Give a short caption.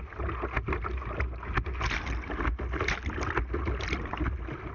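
River water rushing and splashing against a kayak's bow right at the bow-mounted camera as the kayak runs through choppy rapids, with many sharp splashes over a low rumble.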